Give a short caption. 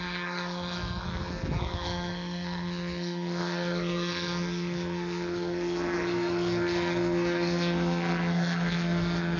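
Zenith CH750 light aircraft's propeller engine at takeoff power as the plane climbs out toward and over the listener.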